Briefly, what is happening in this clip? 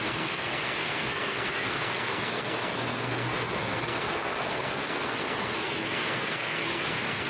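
Lionel toy trains running on three-rail track: a steady whirring rattle of their motors and wheels on the metal rails.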